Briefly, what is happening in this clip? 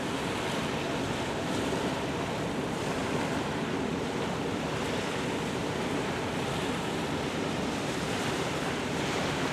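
Wind buffeting the microphone over water lapping at the shore.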